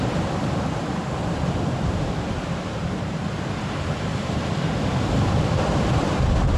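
Surf breaking and washing up a pebble beach in a swell, with wind rumbling on the microphone; a louder surge comes near the end.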